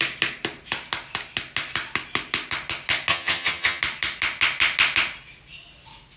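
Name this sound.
makeup brush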